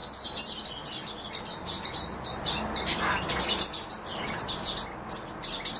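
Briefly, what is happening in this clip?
Many cage birds, canaries among them, chirping and calling together in a steady mixed chatter of short high notes.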